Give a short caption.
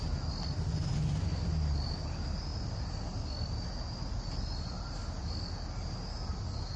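Insects chirping in a steady, pulsing rhythm.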